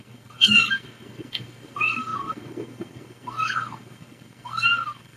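Young kitten, about three weeks old, mewing: four short, high-pitched cries, about one every second and a half.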